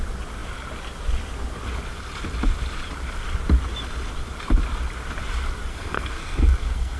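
Sea kayak being paddled, faint: small irregular splashes of the paddle blades and water slapping the hull, with a light knock every second or so.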